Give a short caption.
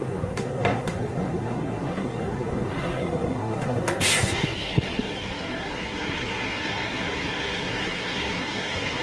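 M7 railcar toilet flushing.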